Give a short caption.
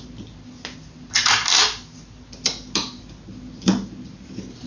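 Hard plastic parts of an airsoft pistol and a 3D-printed scope mount handled and fitted by hand: a string of light clicks and scrapes.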